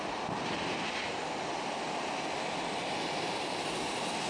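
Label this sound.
jet engine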